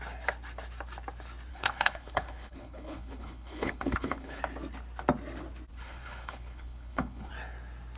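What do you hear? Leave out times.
Ball-peen hammer lightly tapping brown kraft paper laid over a cast-iron oil pump flange, shaping a hand-cut gasket against the metal edge. The taps come at irregular intervals, a few in quick clusters, with the paper rustling and rubbing under the hand between them.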